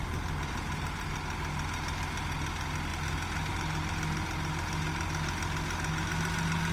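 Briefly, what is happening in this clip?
Heavy diesel engines of a dump truck and bulldozer running steadily with a deep, pitched hum.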